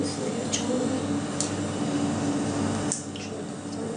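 Compressor nebulizer running with a steady hum and a hiss, with a few light clicks; the sound drops slightly about three seconds in.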